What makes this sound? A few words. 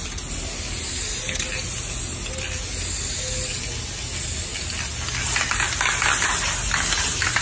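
spray can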